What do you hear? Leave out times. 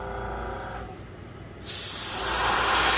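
Gravity-feed airbrush spraying paint: a steady air hiss in long passes, broken by short pauses a few times.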